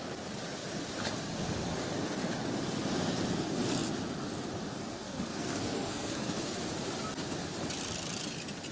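Storm-driven sea surging over a harbour quay and jetties, with waves splashing and seawater rushing and pouring back off the quay edge like a waterfall. The sea is overflowing onto the shore in a gale, with a stronger surge about three and a half seconds in.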